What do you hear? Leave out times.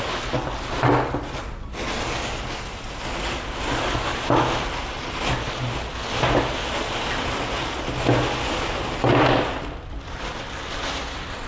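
Thin black plastic bag rustling and crinkling as hands rummage through it and lift it, with a few sharp knocks from the parts inside.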